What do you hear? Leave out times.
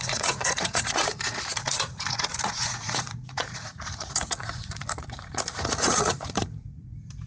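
Model airplane's cardboard box and paper packaging being opened by hand.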